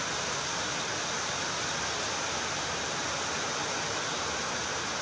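A steady, even hiss with no distinct events.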